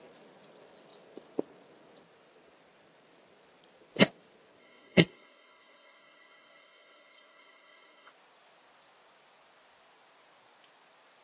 Soundscapes > Urban
Tokyo - Sakurayama shrine
Ambience Recording from Sakurayama Shrine in central Tokyo. 15/1/2025
Ambience, tokyo, shrine, quiet, peaceful, fieldrecording